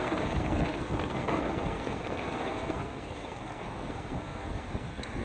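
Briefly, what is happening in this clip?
Mountain bike riding over a dirt trail: wind buffeting the microphone over the rumble of knobby Maxxis Minion tyres on dirt and the rattle of the bike, with a few sharp clatters.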